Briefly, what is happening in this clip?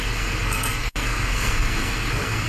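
A few faint clicks at a computer over a steady low hum.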